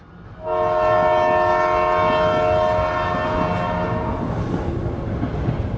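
A train horn sounds suddenly about half a second in, holding one chord of several tones for about four seconds, over the rumble of a passing train that slowly fades.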